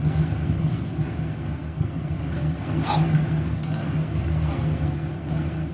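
Computer mouse clicks and keyboard keystrokes: a sharp click about three seconds in, then a few scattered key taps near the end, over a steady low hum.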